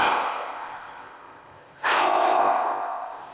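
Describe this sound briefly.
A man breathing hard and loudly during yoga.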